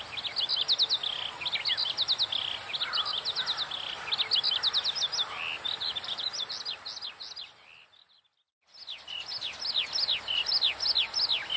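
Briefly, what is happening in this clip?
Birds chirping in the trees.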